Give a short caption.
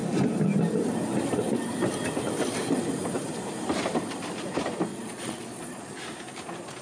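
Narrow-gauge steam locomotive Palmerston rolling slowly past close by.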